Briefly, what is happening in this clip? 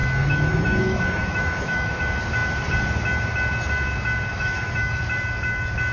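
Distant passenger train led by two Siemens SC-44 Charger diesel locomotives, heard approaching.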